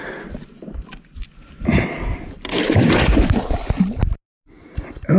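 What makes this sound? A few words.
fish splashing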